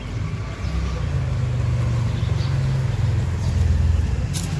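A low engine-like rumble that swells about half a second in and fades near the end, with a short sharp click near the end.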